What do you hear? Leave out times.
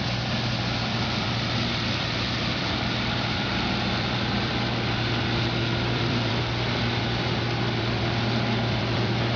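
Case IH combine harvester running steadily while harvesting peas through a Sund pickup header. Its engine and threshing machinery keep up a constant loud hum with a strong low tone and a rushing noise over it.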